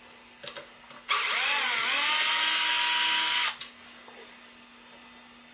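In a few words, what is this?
cordless drill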